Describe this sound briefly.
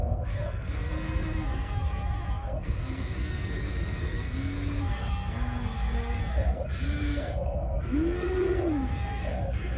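Radio-controlled Huina metal excavator's electric motors whining as it works its boom, arm and bucket.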